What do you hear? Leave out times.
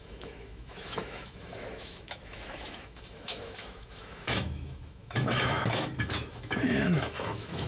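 Metal tools being handled and set down on a tile floor: scattered clinks, knocks and rattles.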